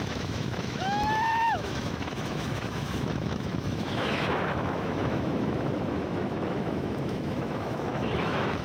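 Steady rushing wind and road noise from a moving car. About a second in there is a short whistle-like tone that rises and then falls, and two brief louder rushes come around four and eight seconds in.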